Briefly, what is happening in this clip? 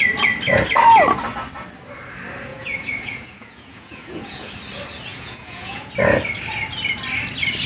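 Chickens calling.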